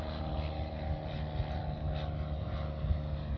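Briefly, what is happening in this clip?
A light single-engine propeller plane flying low, its steady engine drone slowly growing louder.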